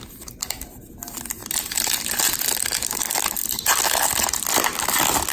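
Foil wrapper of a 2019 Bowman trading card pack crinkling as it is handled and torn open. The crinkling starts about one and a half seconds in, with the sharpest crackles a little after the middle.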